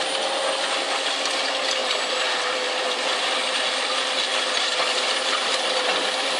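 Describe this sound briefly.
Zato Blue Devil twin-shaft shear shredder tearing up scrap metal: dense clattering and crunching of metal pieces over a steady hum from the running machine.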